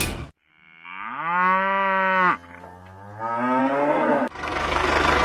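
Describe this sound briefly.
A cow moos.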